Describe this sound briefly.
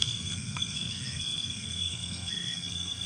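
A night chorus of crickets or similar insects trilling steadily at a high pitch.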